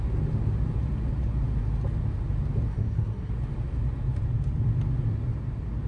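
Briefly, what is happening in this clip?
Catless, straight-piped exhaust of a 2015 Ford Taurus Limited under hard acceleration: the engine note climbs.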